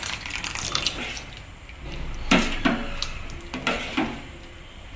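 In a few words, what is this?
liquid pouring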